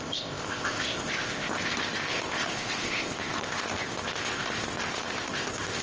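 Steady rain falling, with many sharp, separate clicks of drops landing close by, thickest around the middle.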